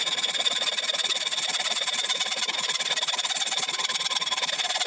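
Hacksaw cutting through a brass rod clamped in a lathe's three-jaw chuck: a steady metallic rasping of quick back-and-forth strokes that starts abruptly.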